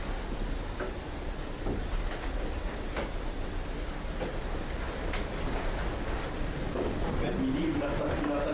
The Saint-Hubert bells, ringed at 12. In first the Angelus, after the midday bell ringed. It's the only place I know where Angelus is ringed on three different bells, it's completely astonishing.
After, the time of the day.
Saint-Hubert, Belgium, 11 October 2010